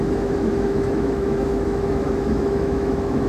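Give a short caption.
Interior running noise of a Class 313 electric multiple unit under way.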